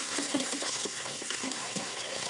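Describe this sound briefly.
Kitchen tap running into a stainless steel bowl of water while hands swish and rub a bunch of chives in it: steady running water with irregular small splashes.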